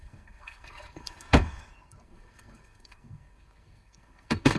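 Small mesh dip net swished through the water of a boat's livewell, with light splashing and dripping. One hard knock about one and a half seconds in and a quick double knock near the end, from hard objects striking the fibreglass boat.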